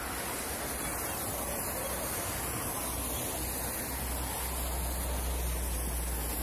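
Steady rushing noise of meltwater running in a roadside ditch during the spring thaw. A low rumble grows stronger in the second half.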